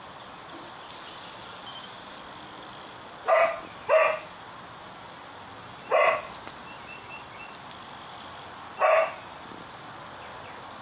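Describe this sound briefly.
A dog barking five single short barks.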